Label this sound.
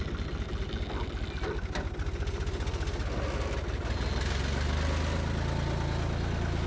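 tractor engine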